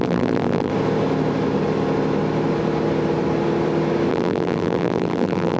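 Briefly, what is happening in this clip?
Drivetrain of a 2011 Gillig Advantage low-floor bus, a Cummins ISL9 diesel with an Allison B400R automatic transmission, heard from inside the cabin while the bus is driving: a steady drone with several whining tones that drift slightly up and down in pitch.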